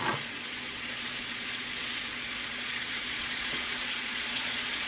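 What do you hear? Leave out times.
Chicken and vegetables sizzling steadily in a wok of hot oil, stirred with a metal spatula.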